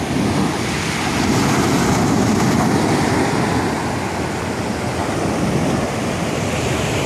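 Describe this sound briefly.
Small ocean waves breaking and washing up the sand.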